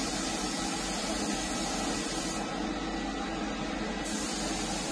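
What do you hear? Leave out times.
Compressed-air gravity-feed spray gun hissing steadily as it sprays paint in passes over a panel.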